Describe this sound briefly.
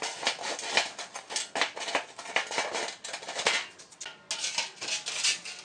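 Metallic clinks, knocks and scrapes as a screwdriver pries the plastic rim off a stainless steel washing-machine drum and the drum is handled.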